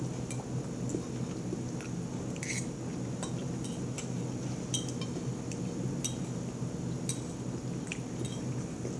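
Metal fork clinking and scraping against a ceramic bowl as food is scooped up: scattered light clicks, a few at a time, over a steady low hum.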